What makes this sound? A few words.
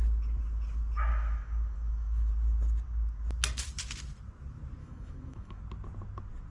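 microphone rumble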